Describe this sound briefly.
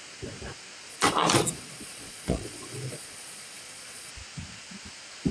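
A lull in a conversation, with brief, indistinct sounds from the participants' microphones.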